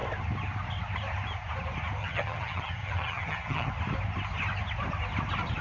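A large flock of broiler chickens in a closed shed, clucking and peeping in many short overlapping calls over a steady low hum.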